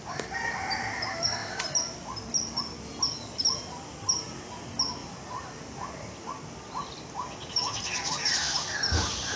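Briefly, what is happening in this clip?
Bird calls.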